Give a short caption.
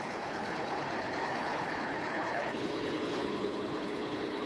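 A scale RC truck's engine-sound module plays a steady diesel truck idle.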